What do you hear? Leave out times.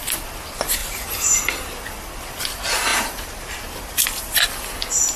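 Joker Nessmuk knife blade carving wood: faint, irregular scraping cuts and sharp clicks as the blade shaves and snaps off wood.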